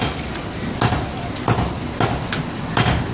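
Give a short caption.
Heavy cleaver chopping goat meat on a wooden log chopping block.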